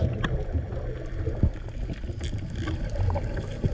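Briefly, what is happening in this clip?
Scuba diver breathing underwater through a regulator: loud bubbling bursts of exhaled air a few times, with short high hisses of inhaled air between them.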